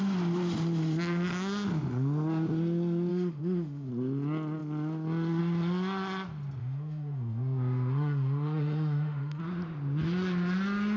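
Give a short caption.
Tuned Volvo rally car engine run hard, its pitch climbing and falling again and again through gear changes and lifts.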